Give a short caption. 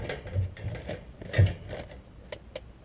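Irregular scraping, rustling and knocks of hands handling PVC pipe and tools at work in a cramped space.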